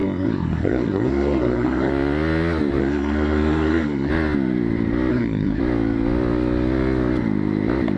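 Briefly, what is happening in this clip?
Dirt bike engine heard close up from a camera on the bike, revving up and down over and over as it is ridden along a dirt trail, its pitch rising and falling with throttle and gear changes.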